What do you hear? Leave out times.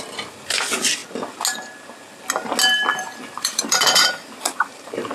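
Metal spoon scraping and clinking against a ceramic bowl while stirring butter softened in a warm water bath.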